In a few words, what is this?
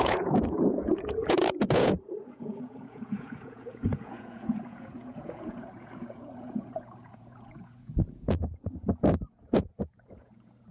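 water splash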